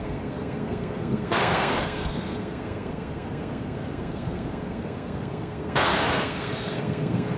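Falcon 9 on the launch pad during propellant loading: a steady background hiss with a faint steady hum, broken by two sudden, louder bursts of hissing, about one and a half seconds in and about five and a half seconds in, each lasting well under a second to about a second. This is pressure venting from the rocket and the transporter erector's plumbing.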